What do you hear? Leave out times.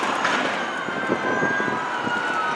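Sirens of several responding fire engines and a ladder truck sounding together, their wailing pitches rising and falling and crossing one another.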